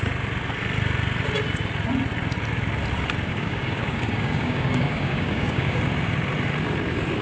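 Engine idling steadily with a low, even hum, typical of a motor scooter left running.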